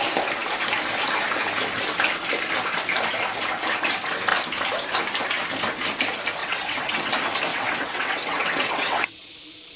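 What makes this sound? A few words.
water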